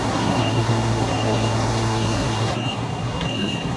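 Heavy goods vehicle's diesel engine running at low speed, heard from inside the cab, as the lorry creeps forward. A short, high warning beep repeats about once a second, and the engine noise drops a little about two and a half seconds in.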